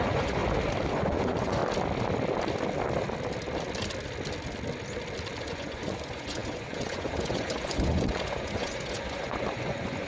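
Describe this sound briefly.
Small motorcycle engine running steadily on the move.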